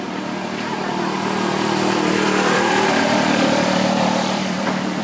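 A motor vehicle passing by: a steady engine drone that swells to its loudest about two and a half to three and a half seconds in, then fades.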